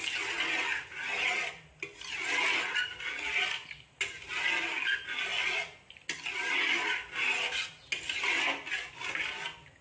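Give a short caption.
Stainless steel spoon scraping and stirring runny pandan nagasari batter in a nonstick wok over medium heat.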